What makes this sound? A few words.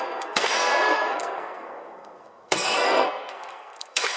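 pistol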